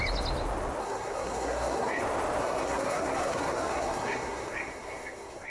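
Outdoor ambience: a steady hiss of background noise with small birds chirping, a falling call and a short trill near the start, then scattered short chirps. It fades down and cuts off to silence near the end.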